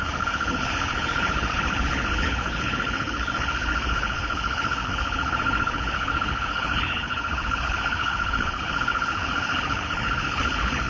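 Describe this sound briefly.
Police motorcycle siren sounding a fast-pulsing high tone that holds one pitch throughout, over the rumble of the motorcycle's engine and wind noise at speed.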